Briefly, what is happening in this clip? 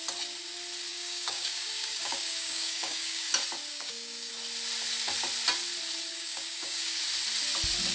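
Potato, carrot and broccoli strips sizzling as they fry in a nonstick pan, stirred with a spoon that clicks and scrapes against the pan now and then.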